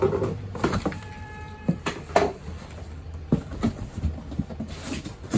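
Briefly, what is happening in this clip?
Bubble wrap and plastic packaging crinkling and rustling as wrapped parts are pulled out of a cardboard box.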